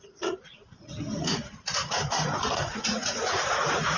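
Small plastic clicks and scraping from a wall switch and its plastic cover plate being handled and fitted: a single click about half a second in, then a run of clicks and scratches through the rest.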